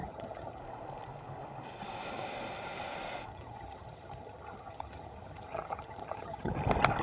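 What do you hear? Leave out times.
Scuba regulator breathing heard underwater over a steady wash of water.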